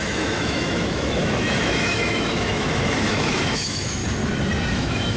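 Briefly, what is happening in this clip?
Double-stack intermodal container train rolling past: a steady loud rumble and clatter of the well cars' wheels on the rails, with faint high squealing tones above it.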